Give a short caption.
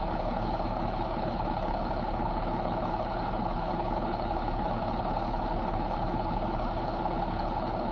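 International DT466E inline-six turbo diesel engine running steadily at idle, with no change in speed.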